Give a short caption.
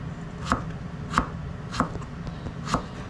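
Kitchen knife slicing a carrot on a cutting board.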